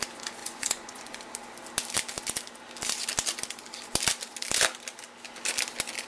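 A foil-wrapped Allen & Ginter baseball card pack being torn open and its wrapper crinkled by hand. It is a run of sharp crackles and rustles, loudest in two clusters past the middle.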